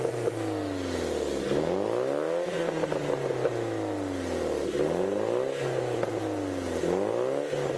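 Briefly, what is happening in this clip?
Nissan 200SX S14a's turbocharged SR20DET four-cylinder engine heard at an aftermarket exhaust with a large single tip.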